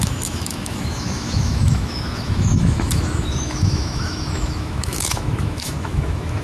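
Outdoor ambience: a steady low rumble with short, high bird chirps now and then. A few sharp clicks and rustles come from green bananas being peeled by hand.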